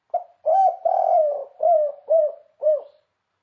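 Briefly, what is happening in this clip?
Spotted dove cooing loudly, a phrase of several short notes that keepers call the 'kuk 3' type.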